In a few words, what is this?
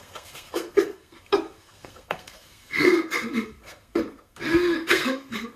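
human voice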